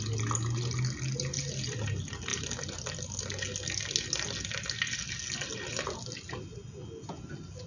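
Milk pouring in a steady stream from a carton into a glass blender jar of chocolate, splashing faintly, the pour ending about six seconds in and followed by a few light knocks.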